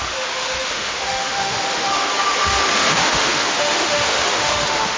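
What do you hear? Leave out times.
Small waves washing in over a pebble beach.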